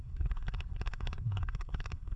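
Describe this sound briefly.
Vehicle driving on a rough dirt road, heard from inside the cab: a steady low rumble from the engine and tyres, with frequent knocks and rattles as it goes over bumps.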